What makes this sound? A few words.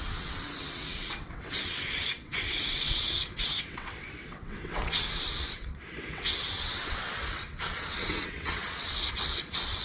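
spray can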